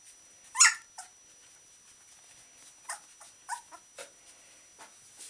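Whippet puppies, about two weeks old, squeaking and whimpering: one loud squeal just under a second in, then a few shorter squeaks between about three and four and a half seconds.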